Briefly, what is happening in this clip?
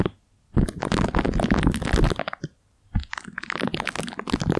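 Sticky crackling of glue stick on a microphone, heard close up. It comes in three bursts separated by short silences.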